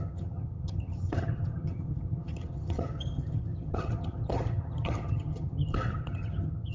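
A pickleball rally: about seven sharp pops of paddles striking the plastic ball, spaced irregularly roughly a second apart.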